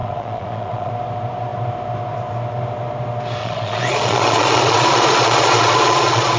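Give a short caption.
Wood lathe running with a steady motor hum while sandpaper rubs on the spinning alder plate.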